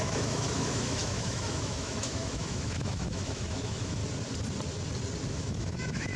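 Steady low rumble of wind buffeting the microphone, with a couple of short high chirps about five and a half seconds in.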